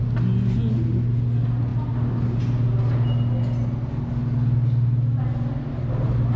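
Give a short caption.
Rubber-tyred Montreal Metro train in the station.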